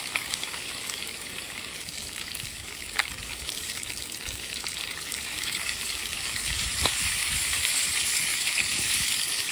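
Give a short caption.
Popcorn kernels frying in oil mixed with crimson glory vine juice in a foil pan: a steady sizzle and bubbling.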